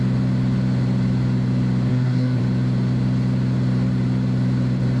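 Beechcraft Bonanza's piston engine and propeller droning steadily in flight, a constant low hum that does not change.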